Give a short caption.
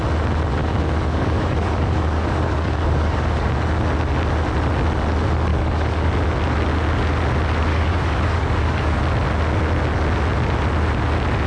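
FlightStar ultralight's engine and propeller running at a steady cruise setting: a constant low drone under a broad rush of wind over the wing-mounted microphone.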